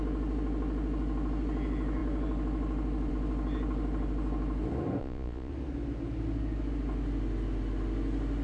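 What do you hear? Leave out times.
Subaru WRX STI's turbocharged flat-four running through a newly installed AWE Touring cat-back exhaust, idling steadily with a deep rumble.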